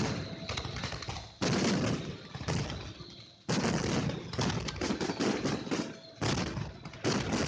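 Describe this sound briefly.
Aerial firework shells bursting in a continuous barrage.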